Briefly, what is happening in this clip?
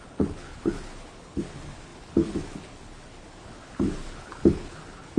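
A spinning rod and reel being worked for slow-pitch jigging on a small boat.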